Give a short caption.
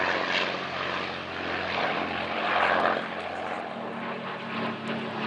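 Engine of a P-51D Mustang, a Packard Merlin V-12, running in a flypast.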